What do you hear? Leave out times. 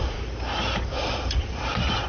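A few faint, short clicks scattered over light rustling, like small handling noises.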